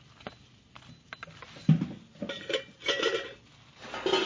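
Steel kitchenware clinking and clattering as a steel spatula and rotis go into a stainless-steel casserole pot. A few light taps come first, then a thump about two seconds in, then runs of ringing metal clatter, the last near the end.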